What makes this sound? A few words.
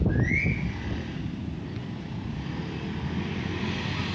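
jet engine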